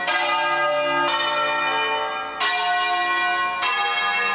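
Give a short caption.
Peal of five balanced, electrified church bells tuned D, F, G, A and C (Brighenti castings of 1847 and 1932, a De Poli recast of 1968), rung in the Bolognese 'doppio' style.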